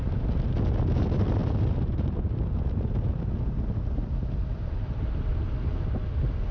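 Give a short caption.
Wind buffeting the microphone in the open cabin of a moving 1972 Porsche 914-6, over the steady running of its 2.7-litre twin-plug flat-six and road noise.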